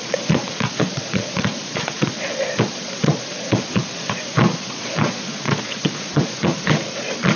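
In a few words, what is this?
taps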